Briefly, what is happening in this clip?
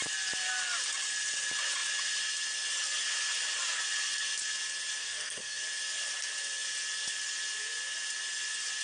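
Electric arc welding on a steel conduit frame.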